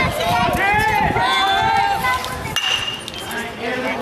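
Voices shouting, then a bat striking a baseball about three-quarters of the way through: one sharp crack with a short ringing ping.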